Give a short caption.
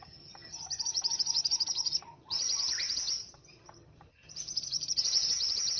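Minivet (burung mantenan) singing.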